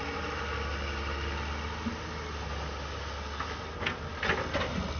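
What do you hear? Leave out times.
Diesel engines of two Komatsu excavators running under working load, their note swelling and easing as the booms and buckets move.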